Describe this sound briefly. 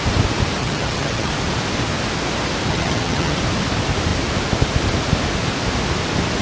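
Steady even hiss with a few faint soft knocks scattered through it.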